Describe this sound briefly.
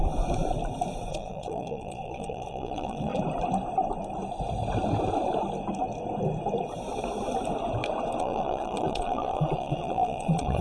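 Underwater ambience of a scuba dive: a steady watery hiss with the gurgle of divers' exhaled regulator bubbles swelling and fading.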